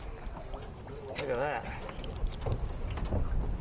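Low wind rumble on the microphone aboard a boat at sea, with a short faint voice about one and a half seconds in and a few faint knocks.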